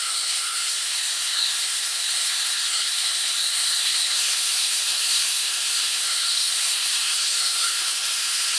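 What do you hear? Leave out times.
Angle grinder running steadily against steel, cleaning the railroad-track anvil down to metal fit to weld on. Its motor whine sags slightly now and then as it is pressed into the work.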